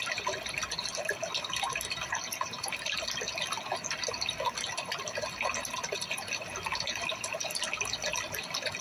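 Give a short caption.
Freshwater aquarium water trickling and bubbling at the surface: a steady, dense patter of small drips and pops.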